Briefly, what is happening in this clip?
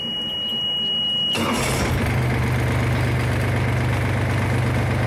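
Yanmar D36 diesel outboard idling steadily.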